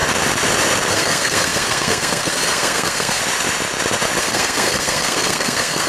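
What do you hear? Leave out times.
Nico cuckoo firework fountain spraying sparks with a loud, steady hiss.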